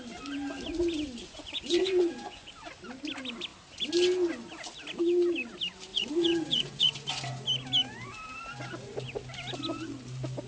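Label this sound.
duckling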